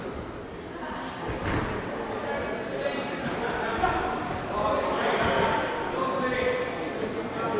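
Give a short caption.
Ringside sound of a boxing bout in a large hall: scattered thuds of gloved punches and footwork on the ring canvas, over a steady bed of indistinct crowd and corner voices.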